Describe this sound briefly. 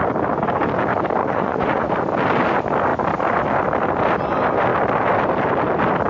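Strong wind buffeting the microphone: a loud, continuous rush that swells and dips with the gusts, with waves breaking on the shore beneath it.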